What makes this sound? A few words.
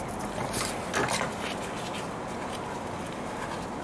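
spanner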